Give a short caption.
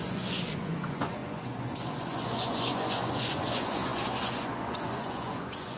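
Water jet, most likely from a pressure washer, spraying and splashing over a foam-covered RC truck's wheels and chassis, the high hiss of the spray coming and going in spurts.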